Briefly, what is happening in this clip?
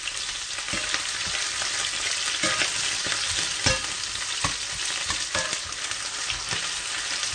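Sliced raw onions sizzling in hot oil in a stainless steel frying pan, a steady frying hiss. A metal slotted spatula stirring them scrapes and clicks against the pan now and then.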